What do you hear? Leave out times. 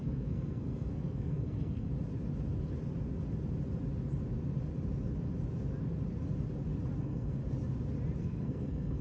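Airbus A320-212 in flight: a steady, even rumble of engine and air noise, heaviest in the low end, with a faint steady hum above it.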